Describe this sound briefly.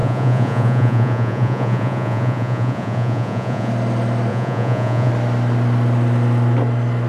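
Jet 20-inch industrial planer running with its gearbox cover off: a steady machine hum, with the feed-drive chains and sprockets turning.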